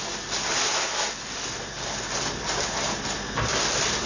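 Plastic bread bag crinkling and rustling as a slice of bread is taken out and laid on a cutting board, with louder crackles about a second in and again near the end.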